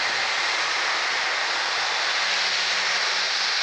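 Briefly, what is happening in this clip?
Boeing 787-8 jet engines running at taxi power as the airliner turns onto the runway: a steady jet hiss and whine that swells and eases a few times.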